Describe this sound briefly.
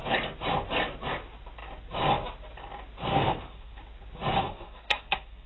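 Hand file scraping across the steel spine of a balisong knife blade, cutting rope-pattern filework.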